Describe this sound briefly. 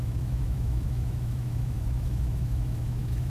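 A steady low hum of background room noise.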